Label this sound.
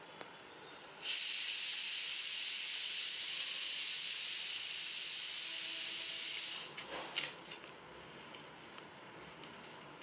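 hiss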